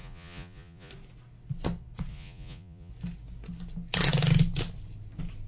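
Hands handling paper card envelopes and trading cards: scattered light rustles and clicks, with one louder rustling scrape about four seconds in.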